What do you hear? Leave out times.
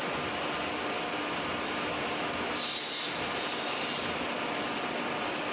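Machinery on a plastics factory floor running steadily: a loud, even drone with a constant hum.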